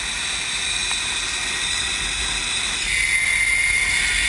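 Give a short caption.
A steady rushing, rumbling noise with faint steady tones running through it, slowly growing louder.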